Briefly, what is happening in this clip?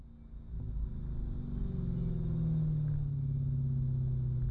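Dodge Challenger SRT Hellcat's supercharged 6.2-litre HEMI V8 revving hard under acceleration.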